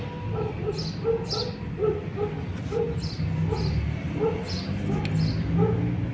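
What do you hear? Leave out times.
Birds chirping: repeated short, high, falling chirps, often in pairs, with shorter lower-pitched calls beneath them over a steady low background hum.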